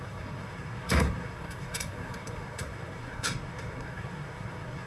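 Kitchen things knocked on a counter or stove: one loud knock about a second in and a sharper clink a couple of seconds later, with a few faint ticks, over a steady low hum.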